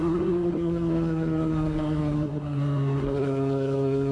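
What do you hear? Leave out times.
BMW S1000XR's inline-four engine running under way. Its pitch climbs slowly and drops back several times, as with changes of throttle or gear.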